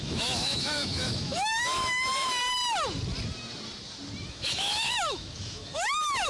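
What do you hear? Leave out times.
Riders on an ejection-seat ride screaming.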